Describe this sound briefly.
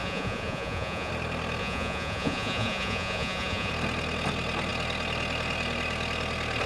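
1998 Ford 655E backhoe loader's diesel engine running steadily with an even, unchanging note while the loader is worked.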